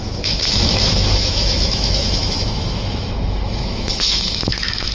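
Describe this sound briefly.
Many glass marbles rolling across a hard polished floor.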